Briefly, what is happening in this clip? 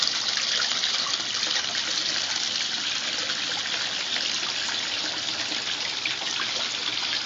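Small garden-pond waterfall splashing steadily over stones into a koi pond, a constant trickling rush.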